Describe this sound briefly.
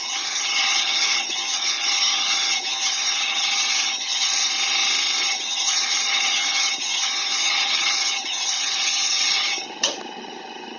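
Electric bench grinder sharpening a sawmill band-saw blade: the wheel grinds the steel teeth in a steady high-pitched rasp, with a regular pulse as tooth after tooth meets the wheel.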